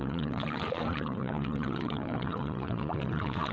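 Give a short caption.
Sea water sloshing and lapping around people wading waist-deep.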